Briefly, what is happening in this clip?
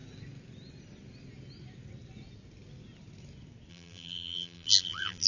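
Oriental magpie-robin singing: a quick burst of sharp notes and whistled slides.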